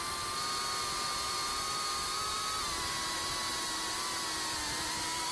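FPV racing quadcopter's brushless motors and propellers whining at a steady pitch in cruising flight, heard from its onboard camera with a hiss of wind and prop wash. The pitch dips slightly about two and a half seconds in, then swings up and down near the end as the throttle changes in a banking turn.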